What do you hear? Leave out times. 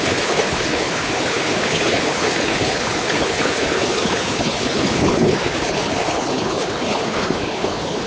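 Muddy rainwater runoff rushing down a roadside ditch.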